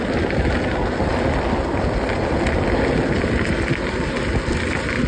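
Steady rumble of wind on the microphone and tyre noise from an e-bike rolling along a gravel rail trail at speed.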